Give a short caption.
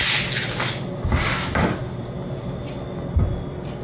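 Dry, papery onion skin rustling and crackling as an onion is peeled by hand, with a few light knocks.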